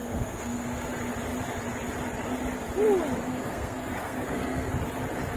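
Wind and road noise on the microphone of a camera carried by a cyclist while riding, with a steady low hum under it. About two and a half seconds in, a brief call rises and then falls in pitch.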